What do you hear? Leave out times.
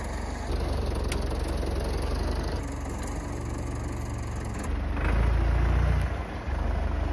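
Massey Ferguson MF 30 loader tractor's engine running steadily as the tractor works its front loader moving logs.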